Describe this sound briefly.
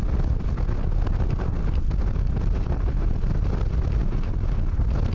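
Strong wind buffeting the camera microphone: a loud, steady low rumble.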